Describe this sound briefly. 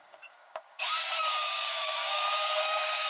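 Portable band saw cutting steel square tubing.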